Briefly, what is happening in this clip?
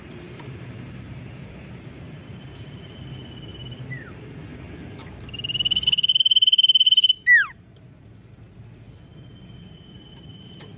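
Pied triller (sirtu) singing.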